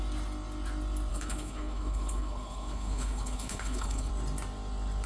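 Scattered light clicks and taps of a Pyrrhura conure's beak and claws on the wire cage bars, the sharpest about three and a half seconds in, over a steady faint hum.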